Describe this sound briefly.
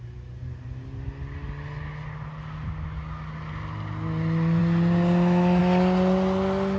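Engines of several track cars running on a circuit, the pitch rising and falling as they accelerate and ease off.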